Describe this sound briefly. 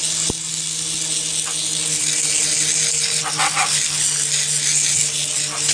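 Aerosol cleaner spraying a steady jet onto an oily cast oil filter adapter, a continuous hiss over a steady low hum.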